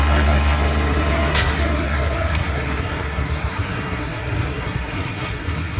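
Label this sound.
freight train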